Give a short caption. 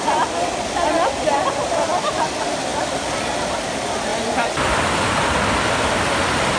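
Water from the Trevi Fountain's cascades splashing steadily into its basin, under the chatter of a crowd.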